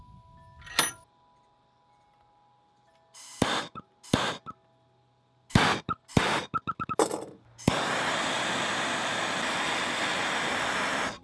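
Handheld gas torch: a few short bursts of hiss and clicking, then a steady flame hiss for about three and a half seconds that cuts off suddenly, as it heats the steel shank of a screwdriver held in a vise.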